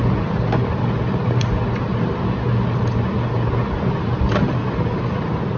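A few faint, short clicks and taps as green chillies are snapped by hand and dropped onto tomatoes in a steel mixer-grinder jar, over a steady low hum of room tone.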